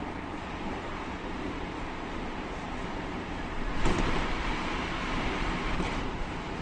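Onboard running noise of a JR Central 313 series 5000-subseries electric train underway: a steady rumble of wheels on track, swelling into a louder rush about four seconds in.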